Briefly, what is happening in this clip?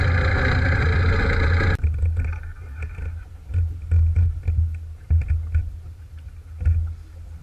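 Inboard engine of an Alberg 30 sailboat running steadily while the boat motors with its sails down.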